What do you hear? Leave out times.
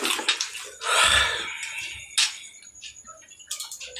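Alexandrine parakeet dabbling its beak in a plastic cup of water with soaked puffed rice: soft watery splashes and small clicks of the beak against the cup.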